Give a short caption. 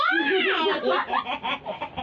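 Young children laughing hard in high-pitched voices.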